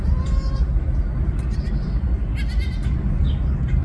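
Goat bleating: a short call about half a second in and a second, higher and wavering call near three seconds in, over a steady low rumble.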